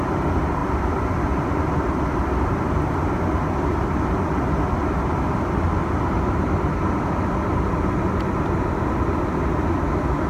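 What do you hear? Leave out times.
Steady cabin noise of a Boeing 737-900 airliner in level flight: the even rush of air and engine noise heard from a window seat, holding constant throughout.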